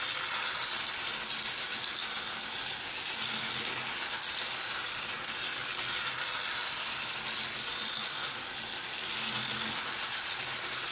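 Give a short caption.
Small battery-powered plastic toy train running around its plastic track, a steady whirring, clattering gear-motor sound.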